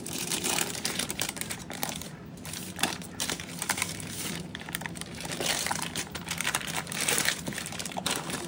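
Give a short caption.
Baking paper crinkling and rustling faintly in irregular bursts as a sponge cake roll is rolled up inside it.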